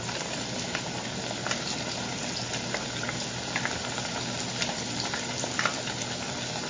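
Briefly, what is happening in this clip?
Panko-breaded butterfly shrimp deep-frying in hot oil in a saucepan.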